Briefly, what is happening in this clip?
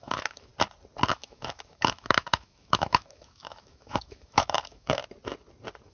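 Close-miked biting and chewing of dry edible clay and chalk chunks, a string of sharp crunches.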